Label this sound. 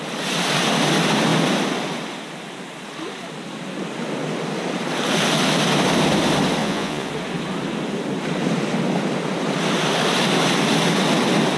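waves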